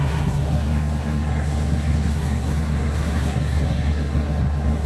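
Kubota combine harvester's diesel engine running steadily with a low drone as the tracked machine drives across the field, hauling a utility pole.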